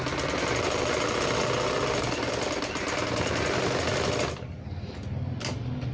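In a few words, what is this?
sewing machine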